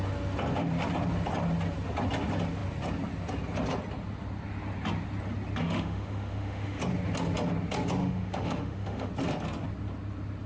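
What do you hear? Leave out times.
Diesel engine of a JCB JS200LC tracked excavator running steadily under hydraulic load, with faint tones rising and falling as the machine slews and works its boom and bucket.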